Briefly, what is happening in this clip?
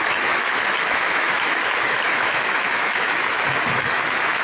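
A large audience applauding, steady and loud throughout.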